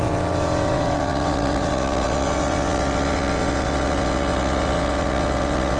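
Husky 8-gallon electric air compressor running steadily, its motor and pump filling the tank with air. A loud, even hum with a steady pitch.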